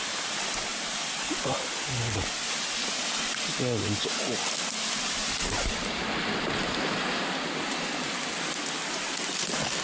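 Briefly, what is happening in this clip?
Footsteps crunching through dry bamboo leaves and twigs, with frequent irregular snaps and rustles, over a steady rush of flowing water from a stream and waterfall.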